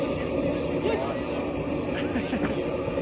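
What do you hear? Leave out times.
A loud, steady machine drone, like a running motor, holds through the whole stretch, with indistinct voices underneath.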